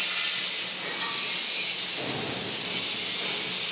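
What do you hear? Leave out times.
CNC plasma cutter's torch hissing with compressed air over a steady low hum.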